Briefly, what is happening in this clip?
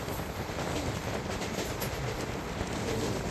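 Kumbh Express passenger train running on the track: a loud, steady rumble with a continuous rattle of the coaches.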